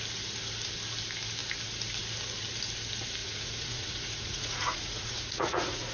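Butter and crushed garlic sizzling gently in a small saucepan over a low heat, a steady soft hiss with scattered faint crackles. A few sharper clicks near the end.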